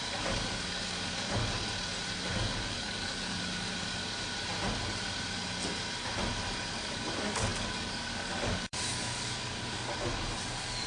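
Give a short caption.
Factory machinery running steadily: a constant hum with a thin whine over it, and stretches of high hiss.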